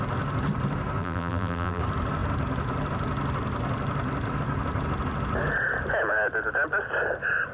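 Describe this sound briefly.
Boat engine idling steadily, an even low drone that holds without change.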